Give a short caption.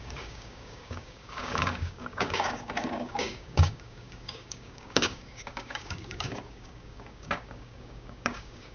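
Handling noise from test-lead probes and their cords being picked up and set against a small circuit board on a workbench: scattered sharp clicks and taps.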